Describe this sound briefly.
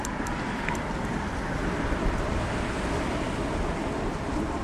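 Riding noise on a bicycle in city traffic.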